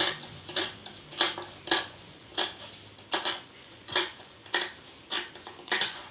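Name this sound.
scissors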